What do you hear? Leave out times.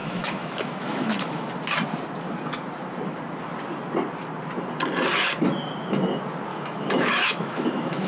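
Steel brick trowel scraping wet mortar as facing bricks are bedded and the squeezed-out mortar is cut off the joints.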